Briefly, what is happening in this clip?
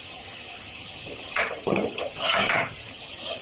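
Metal spoon scraping thick curd out of a plastic container into a steel bowl.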